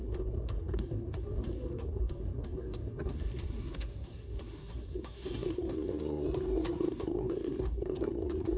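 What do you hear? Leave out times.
Car engine and tyre rumble heard from inside the cabin while driving, a steady low drone.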